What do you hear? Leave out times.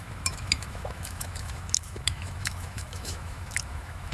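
Close-up chewing of sausage, with irregular wet mouth smacks and clicks over a steady low hum.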